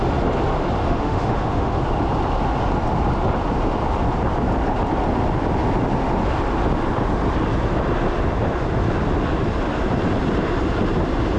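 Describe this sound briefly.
Steady rushing wind and road noise from riding an e-bike, wind buffeting the microphone.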